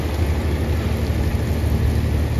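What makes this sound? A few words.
fire engine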